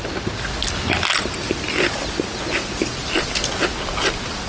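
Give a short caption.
A person biting and chewing crunchy food, a spicy lotus-stem salad with raw shrimp, in irregular crisp crunches.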